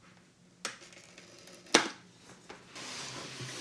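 Large cardboard box being handled on a wooden table: two sharp knocks about a second apart, the second louder, then a steady scraping rustle from about three seconds in as the box is slid and turned.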